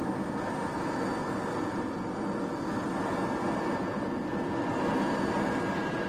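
Helicopter engine and rotor noise heard from inside the cabin, a steady, unbroken drone.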